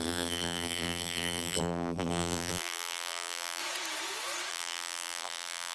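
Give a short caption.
Steel axe edge being rubbed across the 1000-grit side of a combination waterstone: a continuous gritty scraping as the edge is refined.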